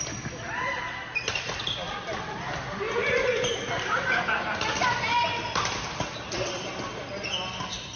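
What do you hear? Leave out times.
Badminton rally in a large echoing hall: repeated sharp smacks of rackets hitting the shuttlecock, with chirping squeaks of court shoes on the floor as the players move.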